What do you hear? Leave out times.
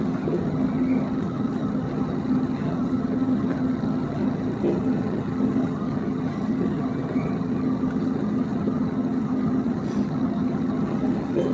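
London Underground S7 Stock train running, heard from inside the carriage: a steady low hum and rumble with occasional short clicks and knocks from the running gear.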